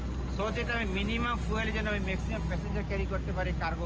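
A man speaking over a steady low mechanical hum.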